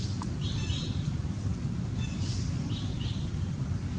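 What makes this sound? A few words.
bird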